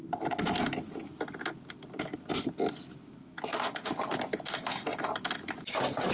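Irregular small clicks, taps and scrapes of hands handling a plastic USB charger and its charging cables, with cable plugs pushed into the charger's ports.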